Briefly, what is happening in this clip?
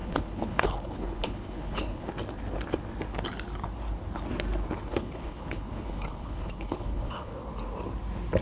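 Chewing a mouthful of quiche with a crisp shortcrust pastry base: scattered small crunches and wet mouth clicks.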